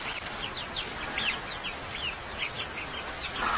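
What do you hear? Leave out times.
A flock of young chickens peeping: many short, high chirps scattered steadily and overlapping, faint.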